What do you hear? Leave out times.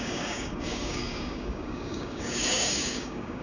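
A child's hissy breaths through the nose while she eats with her fingers.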